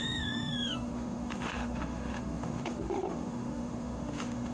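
A high-pitched squeal held for about a second at the start, then a few soft scuffs and taps over a steady low hum.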